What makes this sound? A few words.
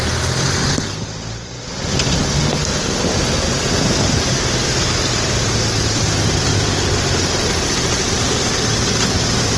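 scooter engine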